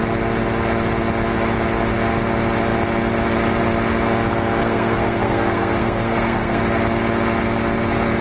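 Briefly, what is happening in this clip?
Aerolite 103 ultralight's engine and propeller running steadily in flight, a loud continuous drone that holds one pitch throughout.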